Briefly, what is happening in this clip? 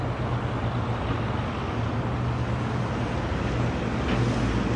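Street traffic.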